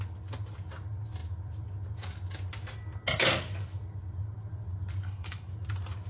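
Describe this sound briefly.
Crinkling and crackling of a plastic seasoning pouch being squeezed out over a pot, over a steady low hum.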